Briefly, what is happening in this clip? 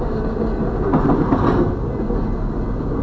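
Double-stack intermodal freight cars rolling past a grade crossing.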